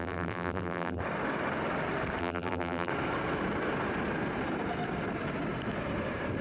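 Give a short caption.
Go-kart engine running hard, heard from on board, its pitch rising and falling through the corners under a steady rushing noise.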